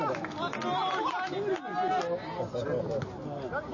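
Men's voices near the microphone, several people talking and calling out over one another, with a few sharp knocks among them, the loudest a little under two seconds in.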